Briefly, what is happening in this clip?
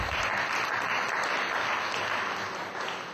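Audience applauding.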